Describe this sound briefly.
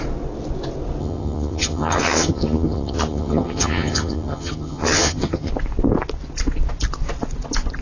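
Close-miked eating of soft cream cake: a spoon scooping cream and sponge, with wet mouth clicks and chewing. Several louder short bursts stand out among the clicks.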